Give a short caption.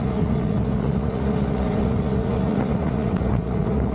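Suzuki sportbike engine cruising at a steady speed, with wind rushing over the microphone.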